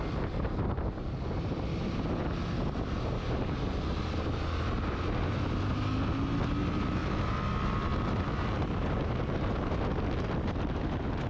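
Motorcycle riding at speed: wind rushing over the rider's microphone on top of the steady running of the Yamaha Tracer 7's parallel-twin engine.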